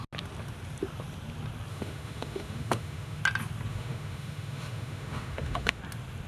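Scattered light clicks and taps over a steady low background hum, with the sharpest clicks about halfway through and again near the end.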